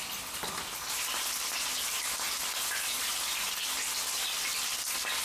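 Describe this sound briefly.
Chicken pieces sizzling and crackling in hot oil as they pan-fry in a nonstick frying pan.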